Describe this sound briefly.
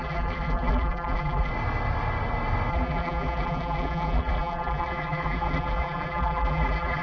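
Case IH 8230 combine harvester running while it harvests soybeans and unloads through its auger into a grain cart: a steady engine rumble under a constant high whine of several steady tones.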